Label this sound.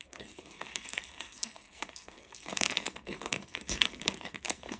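plastic packaging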